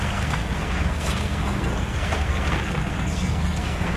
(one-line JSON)
{"title": "Molo, Punto Franco Vecchio, Trieste - gear squeeking, ship drone", "date": "2013-09-07 20:05:00", "description": "ambience at Molo 4, Punto Franco Vecchio. light waves, a squeeking ship at the landing stage, drone of a boat leaving the harbour.\n(SD702, AT BP4025)", "latitude": "45.65", "longitude": "13.77", "altitude": "29", "timezone": "Europe/Rome"}